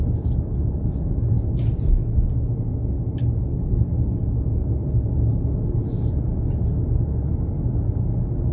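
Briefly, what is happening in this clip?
Steady low rumble of a car's engine and tyres heard inside the cabin while driving slowly, with a few brief hisses and faint clicks along the way.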